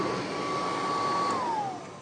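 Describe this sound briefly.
Kirby Classic III upright vacuum running on carpet: a steady high whine over a rushing of air, its level swaying as it is pushed back and forth.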